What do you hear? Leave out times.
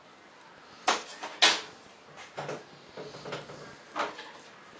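Kitchenware being handled on a stainless-steel counter: a series of sharp knocks and clatters of pots, lids and utensils.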